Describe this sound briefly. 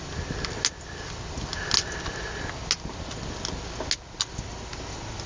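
Stone arrowhead being pressure-flaked with a deer antler tine against a leather pad.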